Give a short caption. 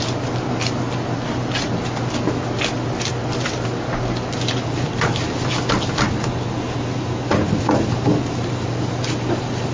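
Food-preparation sounds in a pizza kitchen: scattered clicks and knocks of utensils and dishes over a steady low hum.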